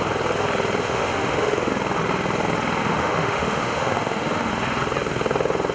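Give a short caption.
MV-22 Osprey tiltrotor running its twin proprotors and turboshaft engines in helicopter mode, nacelles upright: a steady, loud rotor and turbine sound.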